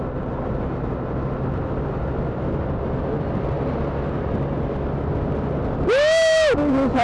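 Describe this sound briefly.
Stock Yamaha Aerox scooter running at road speed, its engine hum mixed with a steady rush of wind noise on the rider's microphone.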